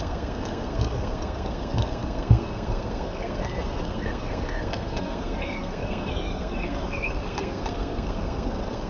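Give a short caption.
Outdoor riverbank ambience: a steady background hiss with small birds chirping now and then.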